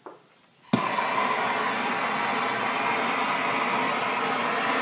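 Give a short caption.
Handheld gas torch: a couple of faint clicks.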